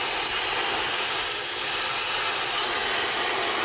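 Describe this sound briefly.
Oxy-fuel gas torch running with a steady roaring hiss as it heats a wrought iron collar on the gate's scrollwork.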